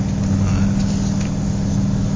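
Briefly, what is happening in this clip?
A steady low hum, with a few faint clicks from a multimeter's plastic case and circuit board being handled.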